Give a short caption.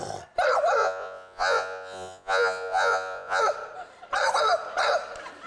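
A woman imitating a young female Irish wolfhound barking with her own voice: a string of short, sharp barks, often in quick pairs.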